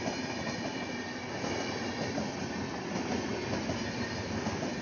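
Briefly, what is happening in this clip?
An Indian Railways WAP-7 electric locomotive and its LHB passenger coaches passing close at speed: loud, steady noise of wheels running on the rails, with a clatter of wheels over rail joints throughout.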